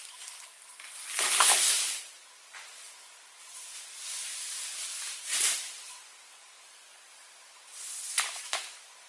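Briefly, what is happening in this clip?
A series of brief scraping and rustling noises from hand work.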